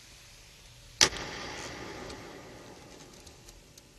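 A single sharp slam against a grand piano about a second in, followed by a ringing wash from the piano that fades over about two seconds.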